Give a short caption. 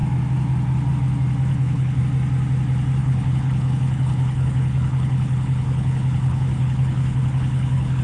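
Ram 1500's 5.7 Hemi V8 idling steadily through a Borla S-Type cat-back exhaust, heard from underneath the truck as a constant low hum.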